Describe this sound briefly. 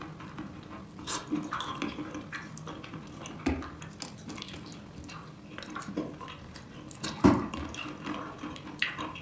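Wet chalk being bitten and chewed close to the microphone: soft wet crunching and crackling with many small mouth clicks.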